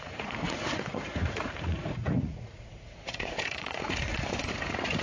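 Car tyre rolling slowly over a foam clog and gritty asphalt: a string of crackles and small pops with a few low thuds, the crackling growing denser in the second half.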